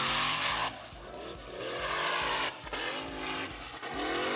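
Off-road buggy engine revving hard in repeated rising surges, about one a second, as it claws up a steep gravel slope, with a rushing hiss of spinning tyres and spraying gravel.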